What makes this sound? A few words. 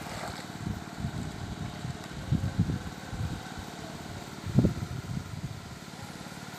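water splash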